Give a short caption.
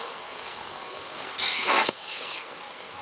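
CNC plasma cutter.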